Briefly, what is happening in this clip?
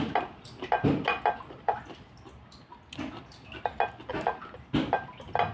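Close-up eating sounds: wet chewing and mouth smacks in an irregular run of short clicks, with a few light clinks of dishes.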